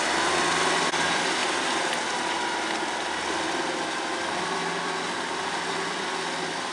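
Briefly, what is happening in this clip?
Kubota M6040SU tractor's diesel engine running steadily under load as it pulls a rotary tiller through wet paddy mud.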